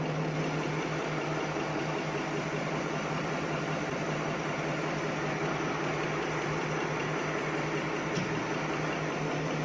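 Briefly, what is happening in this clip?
Napkin paper folding machine running steadily: a constant mechanical hum with a fast, even clatter from its folding and stacking mechanism.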